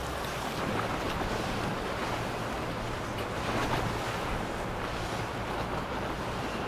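Mercury Racing 350R outboard engines running at low cruising speed as the boat passes, a steady low hum under the splash and rush of the hull's wake, with wind on the microphone.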